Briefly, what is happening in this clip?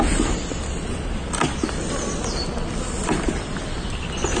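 Woodland ambience: a faint, steady, high insect hum.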